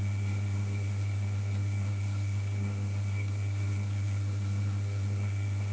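A steady, low electrical hum with a few faint higher tones above it.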